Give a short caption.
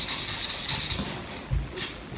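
Felt-tip marker scratching on paper in rapid back-and-forth strokes while colouring in an area, faint.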